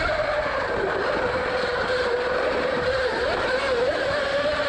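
Electric dirt bike motor whining under way, its pitch falling a little about half a second in and wavering after, over a low rumble.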